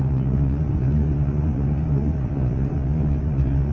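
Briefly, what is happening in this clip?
Steady low rumble of a moving vehicle heard from inside it, with a constant drone and no changes of pace.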